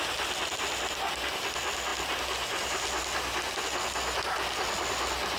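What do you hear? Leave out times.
JNR Class C58 steam locomotive No. 239 working toward the listener, its exhaust beating steadily and growing louder as it approaches.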